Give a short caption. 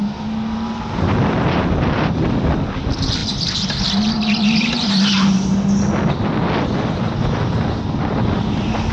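Electric go-kart driven at speed, heard from on board: the electric motor's steady hum under a rush of wind and track noise.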